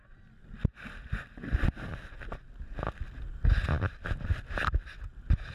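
Motorboat running as it pulls away, its wake churning behind, with irregular low thumps on the microphone throughout.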